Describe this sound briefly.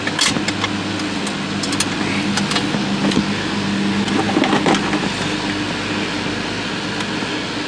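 Scattered clicks and taps of screws and a steel dash brace being handled as the screws are started by hand.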